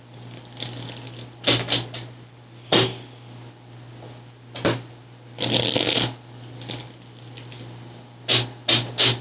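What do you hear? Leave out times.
A deck of tarot cards being shuffled by hand: short swishes and snaps.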